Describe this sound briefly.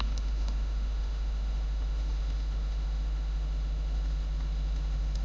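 Typing on a computer keyboard.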